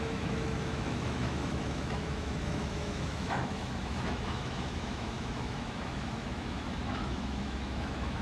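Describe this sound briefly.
Heavy diesel earthmoving machinery running steadily: a low engine drone with a few scattered metallic knocks.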